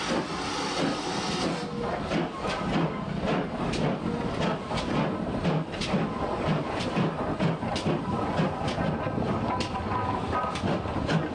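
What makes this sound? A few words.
steam locomotive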